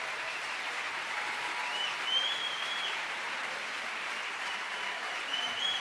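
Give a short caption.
Theatre audience applauding without a break after a choir concert, with shrill whistles and cheering shouts rising above the clapping now and then.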